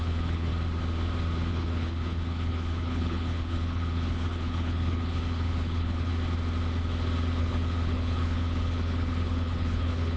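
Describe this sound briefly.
Cessna 150D's Continental O-200 four-cylinder engine and propeller heard from inside the cabin.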